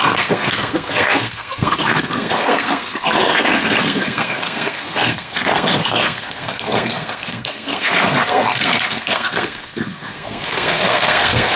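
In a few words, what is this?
balloon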